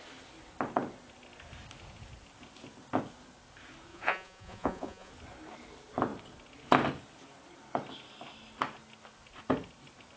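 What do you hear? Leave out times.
Irregular hard plastic clicks and knocks, a couple dozen of them, as a bungee cord plug and its installation tool are worked into the deck fitting of a Hobie kayak.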